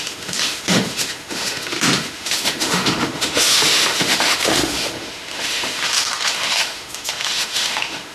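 Packing tape being torn by hand off a cardboard box, then the cardboard flaps pulled open, with irregular crackling, rustling and scraping of cardboard and several sharper rips.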